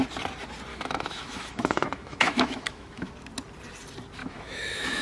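Hand tools and parts being handled at an engine on a workbench: a few short runs of rapid clicks and some single light knocks, with a faint steady high tone near the end.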